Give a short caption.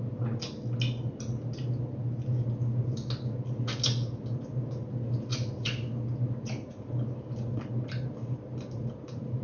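Boiled seafood being peeled by hand, the shells cracking and snapping in a run of irregular sharp clicks, with some wet squishing.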